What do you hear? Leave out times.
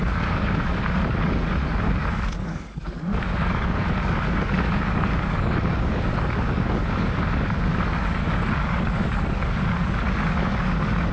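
Steady wind rumble on the microphone mixed with the tyre noise of a bicycle rolling along a wet gravel trail.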